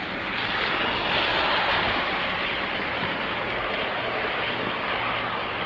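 Model train running past on Kato Unitrack: a steady whirring rumble of the locomotive and the wheels of its passenger cars rolling on the track. It swells as the train nears, is loudest about one and a half seconds in, and stays up as the cars go by.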